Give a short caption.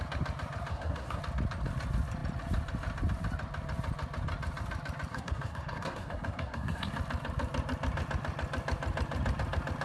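Single-cylinder diesel engine of a two-wheel walking tractor running steadily under load as it pulls a plough through dry soil, with a rapid firing beat.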